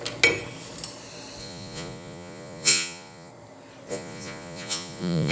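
Wooden spoon stirring mussels in their shells in a stainless steel pot, with scattered knocks and clinks against the metal and shells; the loudest is a ringing clink about three seconds in.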